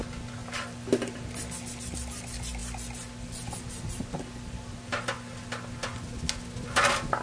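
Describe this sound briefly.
Stiff brush scrubbing an aluminium motorcycle crankcase half in foaming engine cleaner: bursts of quick scratchy strokes.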